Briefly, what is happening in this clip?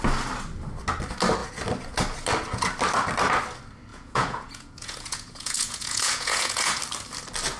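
Plastic wrapping on a trading-card box crinkling and tearing as it is stripped off, with irregular rustles and sharp clicks of the box and cards being handled.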